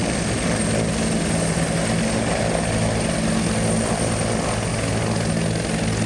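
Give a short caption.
Air rescue helicopter running on the ground, engines and rotor making a steady loud drone with a thin high whine above it.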